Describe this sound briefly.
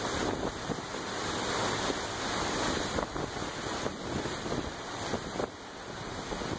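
Wind buffeting the microphone over the steady rush of water along a moving boat's hull.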